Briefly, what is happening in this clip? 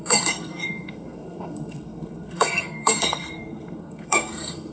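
Metal spoon scraping and clinking against a ceramic plate: scattered sharp clinks with brief ringing.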